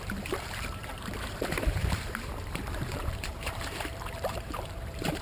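Hooked redfish thrashing at the surface beside a kayak, in a run of scattered short splashes and water sloshing.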